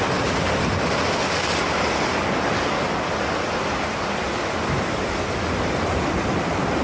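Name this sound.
ambient noise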